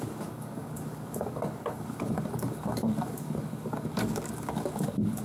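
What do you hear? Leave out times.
Small kittens' paws running and scuffling on a wooden floor and a carpeted cat tree: scattered light taps and knocks.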